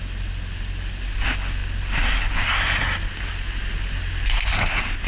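Small motorboat under way at slow speed, heard from its bow: a steady low rumble with several short bursts of hiss, the sharpest and loudest a little after four seconds in.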